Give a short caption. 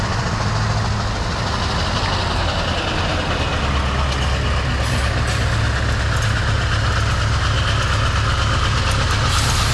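Scania R580's V8 diesel engine driving past under power, a deep, steady exhaust note.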